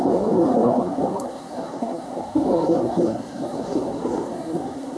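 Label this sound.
thunder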